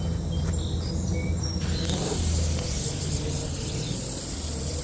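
Aerosol can of 3M Super 77 spray adhesive hissing in a continuous spray, starting about two seconds in. Before it, birds chirp briefly and insects trill.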